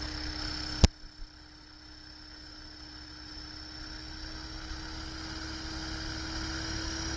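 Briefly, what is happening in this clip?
Align T-Rex 500 electric radio-controlled helicopter hovering: a steady rotor buzz with a high motor whine, its pitch creeping slowly upward.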